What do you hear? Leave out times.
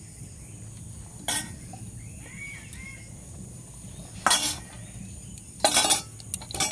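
Steel spoon scraping and clinking against an aluminium pressure cooker and a steel plate as biryani is spooned and tipped out.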